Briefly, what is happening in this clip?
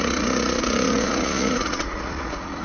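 Kawasaki KX100 two-stroke dirt bike engine being ridden hard.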